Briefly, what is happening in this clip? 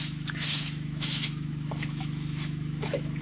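Stiff stick broom scrubbing a wet floor.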